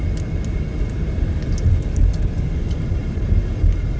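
Steady low rumble of a car driving at road speed, heard from inside the cabin: tyre and engine noise with no distinct events.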